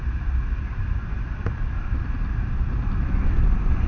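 Low rumble of a coupled pair of Metrolink M5000 trams pulling away along street track, mixed with city street noise, with a single sharp click about one and a half seconds in.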